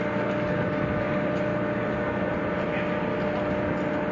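Steady machinery drone of a dock landing ship's well deck, with several held tones over a constant hum.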